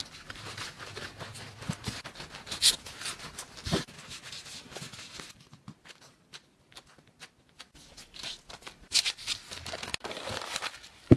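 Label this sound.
plastic gloves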